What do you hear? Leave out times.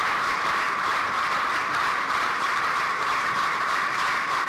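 Arena audience applauding steadily, heard as a dense, even noise on a poor-quality old recording.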